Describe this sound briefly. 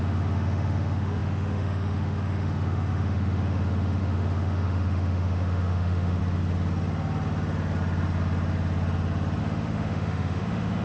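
Husqvarna riding lawn mower's engine running steadily with a deep hum.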